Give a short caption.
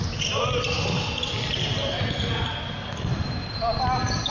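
A basketball bouncing repeatedly on a hardwood court in a large, echoing indoor hall, with players' voices calling out at times.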